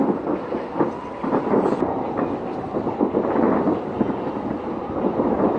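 Aerial fireworks shells bursting in rapid succession, a continuous rumble of overlapping bangs with no pause between them.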